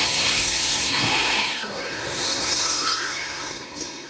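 DeWalt sliding compound miter saw running and cutting through a wooden board to length, the pitch of the cut shifting as the blade goes through. The sound dies away near the end.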